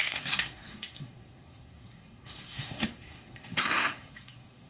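Trading cards being handled: a foil card pack crinkling as the cards are pulled out and slid through by hand. The sound comes in short rustling bursts, the loudest right at the start and two more about halfway through.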